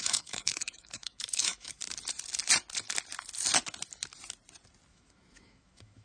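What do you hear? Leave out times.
Trading card pack wrappers being torn open and crinkled by hand, in several bouts of tearing and rustling separated by short pauses.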